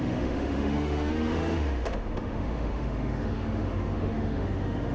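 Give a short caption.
Triumph Tiger Explorer 1200's three-cylinder engine accelerating through the gears.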